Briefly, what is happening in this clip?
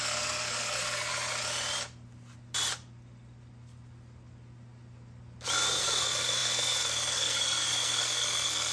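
Drill press boring into walnut with a large Forstner bit: a steady motor hum under a loud cutting noise with a high whine.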